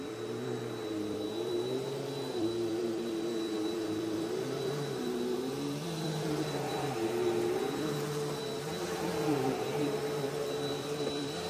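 Bissell PowerForce Helix Turbo Rewind upright vacuum cleaner running on a shag rug. A steady motor whine sits over lower tones that dip and rise every second or two as it works.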